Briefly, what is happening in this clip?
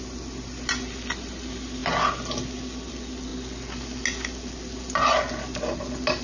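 Lentil (masoor dal) kebabs sizzling steadily in shallow oil in a non-stick frying pan. About ten sharp clicks and scrapes come from a metal spatula striking the pan as the kebabs are lifted out.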